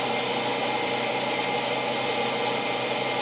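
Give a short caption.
Steady mechanical hum, like a small motor running, with no change in pitch or level.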